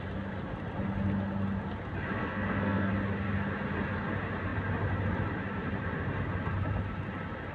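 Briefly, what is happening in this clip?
Road noise inside a car driving on a concrete highway: a steady drone of tyres and engine.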